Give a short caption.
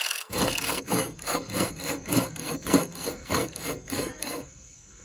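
Handsaw cutting across a timber beam at a tenon.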